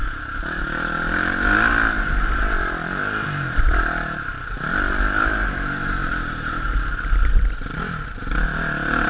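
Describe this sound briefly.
KTM 250 SX-F single-cylinder four-stroke motocross engine revving up and falling back again and again while riding a dirt track, heard through a rider-mounted GoPro with wind rumble and clatter from the bumps.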